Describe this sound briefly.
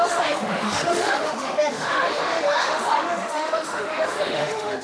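Chatter of a crowd of people talking at once in a large hall, many overlapping voices with no single speaker standing out.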